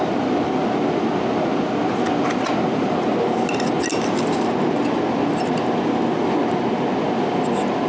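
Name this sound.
photo-etch bending tool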